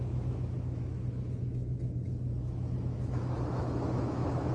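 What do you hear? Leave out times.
Small surf breaking and washing on a sandy beach.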